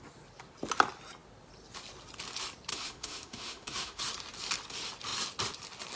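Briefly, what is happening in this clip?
Palette knife scraping acrylic paint across a canvas pad: scattered short scrapes and clicks.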